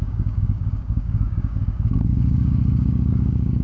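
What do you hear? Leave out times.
Harley-Davidson Road King's V-twin engine idling with an uneven lope.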